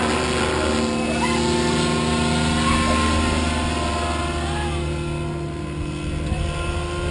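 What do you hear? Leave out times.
700-size Goblin RC helicopter flying: a steady rotor and motor tone whose pitch sweeps up and down several times as it passes and turns.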